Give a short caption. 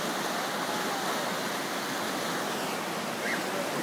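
Whitewater rapids rushing in a steady, even roar.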